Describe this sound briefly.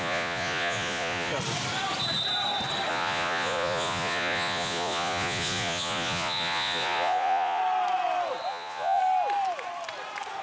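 Indoor volleyball rally in a large, echoing sports hall: the ball being struck, with players calling out and the chatter of spectators and neighbouring courts.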